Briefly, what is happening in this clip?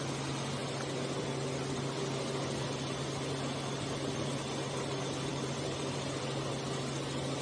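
Helicopter in flight heard from inside the cabin: the engine and rotors make a loud, steady drone with a constant low hum underneath.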